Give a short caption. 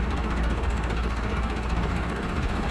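Volvo EW145B wheeled excavator's diesel engine running steadily as it digs.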